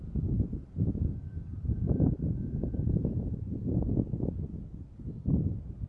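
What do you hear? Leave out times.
Wind buffeting the microphone.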